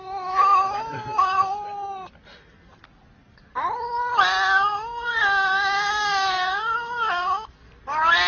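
A domestic cat yowling: three long, wavering, drawn-out yowls of a few seconds each, with short pauses between them.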